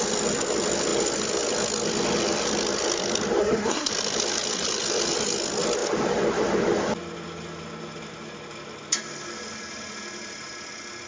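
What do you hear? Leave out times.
Nova wood lathe running steadily while a scraper cuts the spinning spalted oak bowl, smoothing the hardened surface, with a rasping scrape coming and going over the motor hum.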